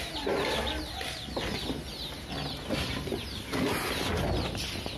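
Chickens clucking and small birds giving many short chirps, with a dull low bump a little after four seconds in.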